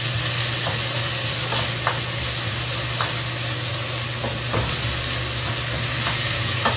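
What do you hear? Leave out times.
Bacon, garlic and diced bell pepper sizzling in a frying pan as a wooden spoon stirs them, with frequent clicks and scrapes of the spoon against the pan.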